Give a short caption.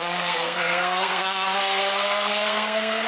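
Citroën DS3 WRC rally car's turbocharged 1.6-litre four-cylinder engine at full throttle, revving up through the gears.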